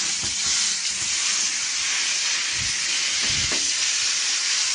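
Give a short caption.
Water spraying from a handheld shower head onto a top-loading washing machine's removed stainless steel wash tub and plastic tub base, a steady hiss and splatter as the grime is rinsed off.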